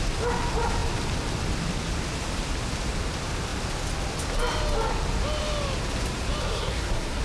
Via Aldo Moro, Sassoleone BO, Italy - Trees in the wind, toward the valley
Trees in the wind, toward the valley, recorded with a Sony PCM-M10